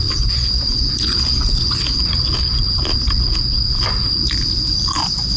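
A person biting and chewing crunchy raw vegetables, with scattered crisp crunches.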